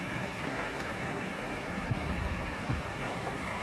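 Steady faint hiss of room tone, with two soft low thumps about two and three seconds in.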